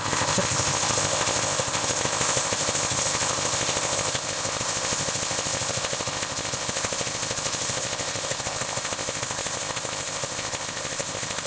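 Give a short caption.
Water pump engine running steadily, with fast, even firing pulses and no change in speed.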